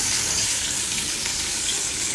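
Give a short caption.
Boneless crumb-coated chicken deep-frying in a pan of hot oil.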